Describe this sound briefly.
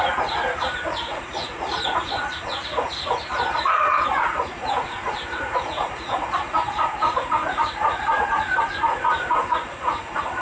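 Chickens clucking.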